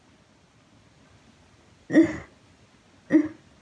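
Two short, catching sounds from a young woman's throat, the first about two seconds in and the second just over a second later.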